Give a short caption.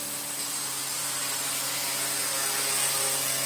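Align T-Rex 250 electric RC helicopter flying: a steady motor whine and rotor hum that swells and fades as it moves.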